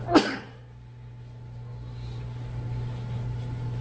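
A single short cough from a person, about a third of a second in, over a steady low room hum that slowly grows a little louder.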